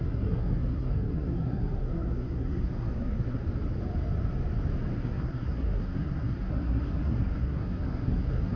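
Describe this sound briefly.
Outdoor street ambience with a steady low rumble and no distinct events.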